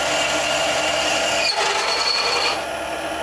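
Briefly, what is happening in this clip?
Small Chinese mini lathe drilling a 19.5 mm hole in steel with a Morse-taper twist drill fed from the tailstock, without a smaller pilot hole: a steady, loud grinding cut over the motor's whine.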